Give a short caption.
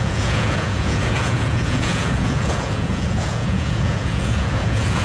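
Flatcars of a rail train loaded with continuous welded rail rolling slowly past at close range: a steady rumble of steel wheels on the rails, with irregular clicks and clanks from the wheels and cars.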